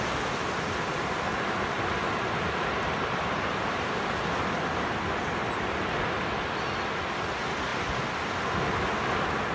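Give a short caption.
Small waves breaking and washing up a sandy beach.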